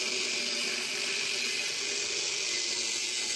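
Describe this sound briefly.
Handheld angle grinder running against a steel sheet, a loud steady high-pitched whine with two brief dips.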